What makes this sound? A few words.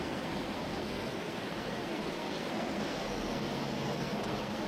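river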